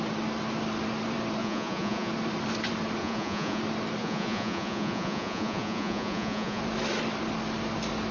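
TIG welding arc on a 10-inch SUS 304 stainless steel pipe: a steady hiss with a low, constant hum and a few faint clicks.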